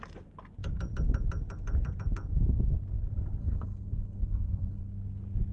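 Fishing boat's engine running with a steady low hum, and wind on the microphone. About half a second in comes a quick run of about a dozen sharp clicks, roughly seven a second, that stops after about a second and a half.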